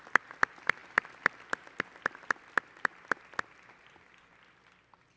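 Audience applause in a large arena: one set of claps stands out, loud and evenly spaced at about four a second, over thinner clapping from the rest. It dies away about three and a half seconds in.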